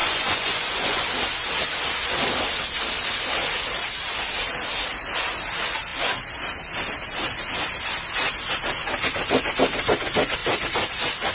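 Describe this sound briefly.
High-pressure washer jet spraying a truck's tyre and wheel rim: a steady, hard hiss of water.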